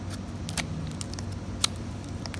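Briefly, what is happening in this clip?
Swiss Army knife blade cutting and carving into a dry pine root, making scattered sharp clicks and snicks at irregular intervals, a few of them louder, over a faint steady hum.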